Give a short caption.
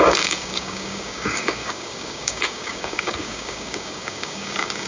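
Cardboard packaging being handled and torn open: quiet rustling and crinkling, broken by several sharp snaps and knocks.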